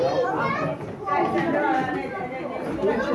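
Indistinct chatter of several voices talking over one another, no one clear speaker.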